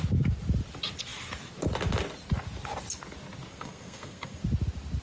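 Hardcover picture book being handled and its pages turned: scattered rustles, taps and soft knocks.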